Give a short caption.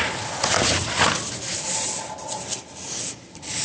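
Pencil scratching across paper in long drawing strokes.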